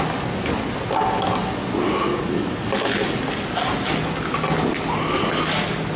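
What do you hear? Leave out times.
Scattered metallic clanks and knocks from the steel parts of a manual tube bender being handled.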